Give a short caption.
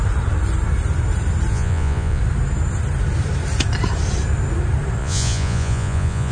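Steady low rumble in the background.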